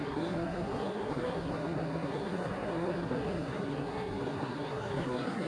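Steady outdoor rushing noise, with faint short bird chirps now and then.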